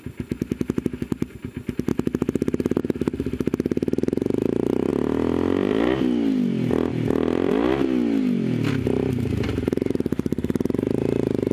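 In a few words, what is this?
motorcycle engine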